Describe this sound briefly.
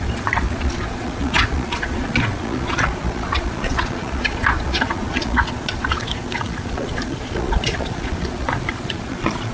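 A husky gnawing on a Greenies dental chew: irregular, fairly faint crunching clicks of teeth on the chew, with a few louder cracks scattered among them.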